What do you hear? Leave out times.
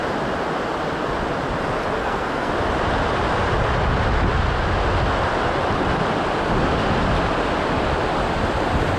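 Steady rush of white water from the Scavaig River's falls tumbling over rock slabs into the sea loch, with wind buffeting the microphone as a low, uneven rumble.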